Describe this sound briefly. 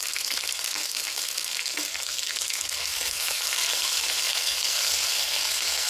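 Hot oil sizzling steadily as garlic, green chillies and curry leaves fry, with small crackles and pops.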